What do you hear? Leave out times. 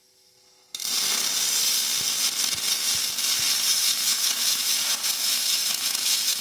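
A KUKA welding robot's MIG torch welding steel tube, its arc crackling and spitting spatter in a dense, steady crackle.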